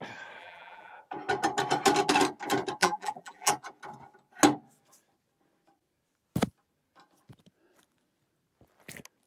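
A cant hook levering a heavy log on a sawmill bed: a short creak, then a couple of seconds of rapid clicking and creaking as the hook and log shift, a single loud knock near the middle, and two more sharp knocks later on.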